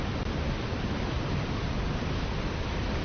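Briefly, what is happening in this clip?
Steady rushing of a waterfall and whitewater rapids, an even full roar of falling and tumbling water without breaks.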